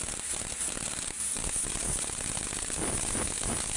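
Pneumatic impact wrench hammering rapidly over a hiss of exhaust air as it undoes the top nut of a shock absorber's piston rod. The hammering gets heavier about one and a half seconds in.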